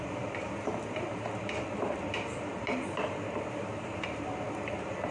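Wooden spatula stirring a thick tomato masala in a nonstick kadai, tapping and scraping the pan in a run of irregular light clicks, the loudest a little past halfway, over a low steady hiss.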